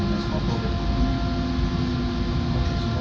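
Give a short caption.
Interior of a Vario LF2 plus low-floor tram in motion.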